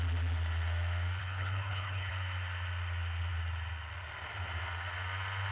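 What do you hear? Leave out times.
Rotax Mini Max 125 cc two-stroke kart engine running hard on track, its revs repeatedly climbing and dropping as it accelerates and lifts.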